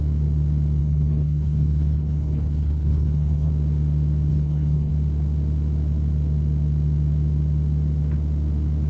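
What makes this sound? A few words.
boat engine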